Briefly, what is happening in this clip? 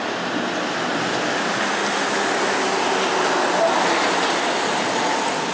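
Kanto Railway Kiha 0 diesel railcar approaching, its engine and running noise making a steady broad rumble.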